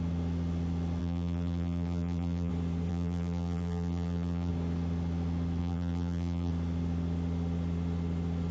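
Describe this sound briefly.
Steady drone of a turboprop airliner's propellers and engines at cruise, heard inside the passenger cabin: a constant deep hum with a few low tones stacked over a rush of airflow noise, unchanging throughout.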